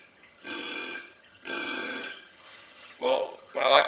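Primos buck grunt call blown to imitate a deep-voiced whitetail buck: a series of drawn-out grunts, each about half a second long, about one a second. Speech starts near the end.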